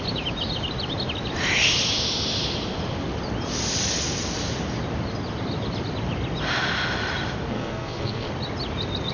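A person taking slow, deep breaths as a breathing exercise, three loud breaths about a second each, over a steady outdoor hiss. Faint high chirps come and go between the breaths.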